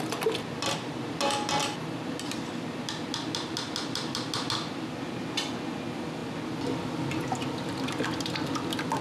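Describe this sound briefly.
Thick sauce being poured and stirred in metal cooking pots.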